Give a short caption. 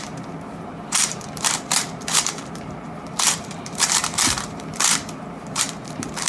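Plastic 3x3 Rubik's cube being turned fast in a speedsolve: rapid clacking of the layers in quick irregular bursts.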